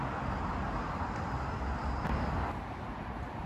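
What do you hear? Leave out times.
Steady road traffic noise, a low rumble with a hiss.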